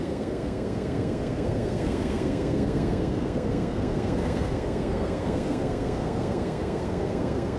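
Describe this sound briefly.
Ocean surf breaking and washing up a sandy beach among rocks: a continuous rushing that swells louder with each incoming wave, several times over.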